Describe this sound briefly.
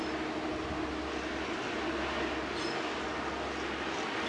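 Swiss narrow-gauge diesel rack locomotive (MGB HGm 4/4) running past, its diesel engine giving a steady hum.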